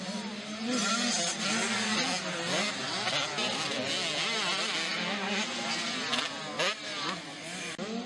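Several small motocross bikes racing, their engines revving up and falling back again and again as the riders accelerate, shift and ease off.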